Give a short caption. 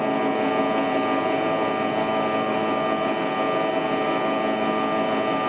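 Steady jet engine and airflow noise heard inside an airliner cabin during the climb after takeoff: a loud, even hum with several steady whining tones layered over it.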